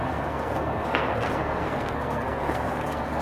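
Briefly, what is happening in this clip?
Steady machine noise under a few sharp metal clicks and knocks as a steel pipe fixture's threaded joint is worked loose by hand.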